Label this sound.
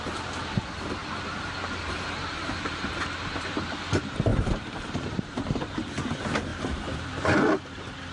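machete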